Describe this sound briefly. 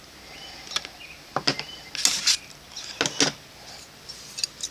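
Metal hand tools, scissors and plier-type hole punches, clinking and clattering as they are picked up and handled.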